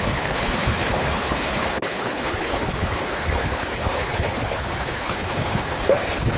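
Steady rush of a shallow stream running over a low weir and stones, close by.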